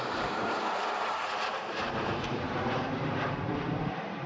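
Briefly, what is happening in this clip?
Fighter jet engines running loud as a Sukhoi Su-30MKI passes low over the highway airstrip with its gear down.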